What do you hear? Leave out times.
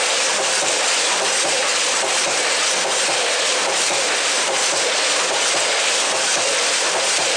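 Snack packaging line running, a vertical form-fill-seal bagging machine with a multihead weigher: a steady, loud mechanical clatter of rapid fine clicks over a hiss.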